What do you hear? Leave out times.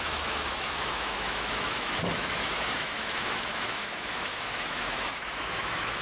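Steady outdoor street ambience: an even hiss over a low rumble.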